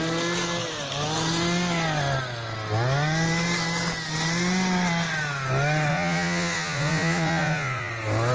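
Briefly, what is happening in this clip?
Petrol brush cutter running.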